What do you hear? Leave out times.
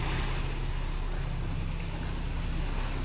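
Rushing water of a flooded river's rapids, with wind buffeting the microphone.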